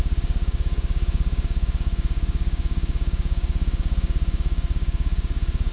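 Steady low electrical hum with a rapid, even pulse, the line noise of a VHS playback over a blank blue screen.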